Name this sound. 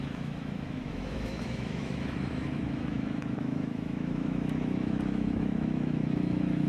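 vehicle engine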